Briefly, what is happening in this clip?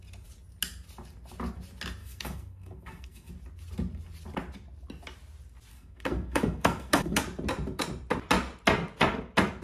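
A mallet hammering on an antique wooden chair frame to knock its old joints apart.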